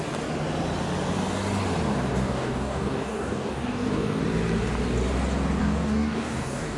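City street traffic: car engines running and tyre noise as cars drive through the intersection close by, with engine tones rising and falling and a car passing loudest about four and a half to six and a half seconds in.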